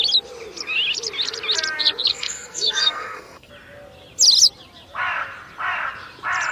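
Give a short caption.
Wild birds chirping and calling in the trees: many quick high chirps.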